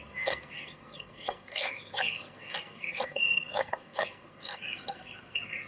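Chef's knife chopping a red bell pepper on a wooden cutting board: a dozen or so quiet, sharp taps of the blade on the board at an uneven pace. Birds chirp faintly behind it.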